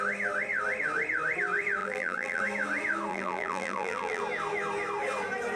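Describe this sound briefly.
Car alarm siren cycling through its tones: a run of falling sweeps.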